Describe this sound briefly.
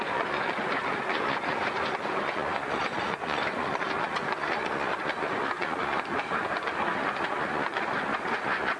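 Coal hopper wagons rolling past close by, their wheels clattering over the rail joints in a steady, dense run of clicks.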